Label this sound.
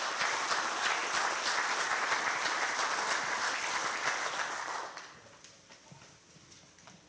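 applause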